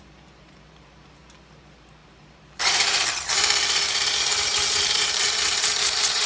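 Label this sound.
hand blender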